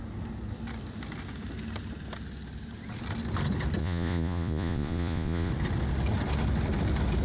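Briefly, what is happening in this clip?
Car cabin noise while driving: a steady low rumble of tyres and engine.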